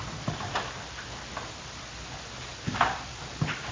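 A few faint, scattered knocks and clicks of a plastic five-gallon bucket being handled in its stand, the loudest about three seconds in.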